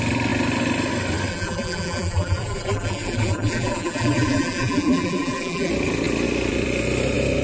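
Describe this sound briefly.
Honda XR250 Tornado's single-cylinder four-stroke engine running as the motorcycle cruises along a dirt road, its pitch shifting a little now and then with throttle and speed.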